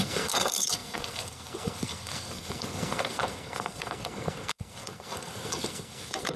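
Corner latches on a camper's pop-top roof being loosened by hand, releasing the roof to rise on its gas struts: a burst of metallic clicking and rattling about half a second in, then scattered lighter clicks and a couple of sharp clicks near the end.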